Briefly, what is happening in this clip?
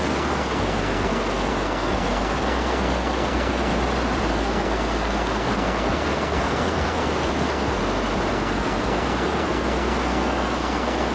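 Steady, loud rush of Niagara's American and Bridal Veil Falls, the water crashing onto the boulders at their base, heard from just above.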